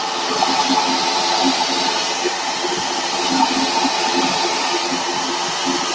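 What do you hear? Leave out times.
Hand-held hair dryer running steadily: a constant rush of blown air with a low motor hum beneath it, wavering slightly as it is moved around the head.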